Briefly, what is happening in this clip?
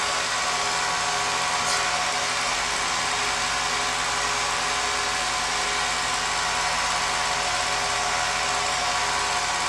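Film projector running: a steady, unbroken motor-and-fan whir.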